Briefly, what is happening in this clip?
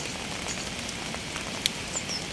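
Steady rain, an even hiss dotted with many small ticks of individual drops.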